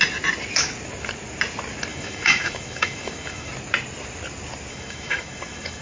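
Metal spoon clicking and scraping against a plastic plate while eating, a scattered run of sharp taps, the loudest about two seconds in, growing sparse in the second half.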